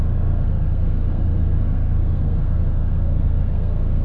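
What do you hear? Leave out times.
Mercedes-Benz OF 917 bus's four-cylinder diesel engine idling steadily, heard from the driver's cab, with a deep, even drone and a few light clicks.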